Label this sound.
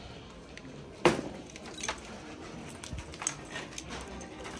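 shopping cart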